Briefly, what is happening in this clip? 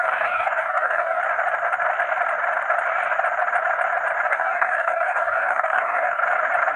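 Dense chorus of many frogs calling over one another without a break, with a steady high-pitched cricket trill above it.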